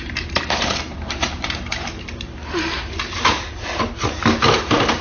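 Plastic toy train pieces clicking and clattering irregularly as they are handled, over a steady low hum.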